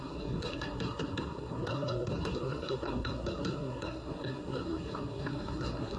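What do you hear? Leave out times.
Wire whisk beating raw eggs in a bowl.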